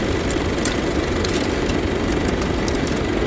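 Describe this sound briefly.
Film projector running steadily.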